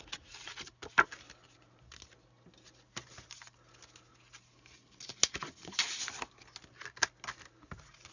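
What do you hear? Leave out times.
Cardboard toy boxes and paper packaging being handled and opened: scattered rustling and crinkling with short tearing sounds.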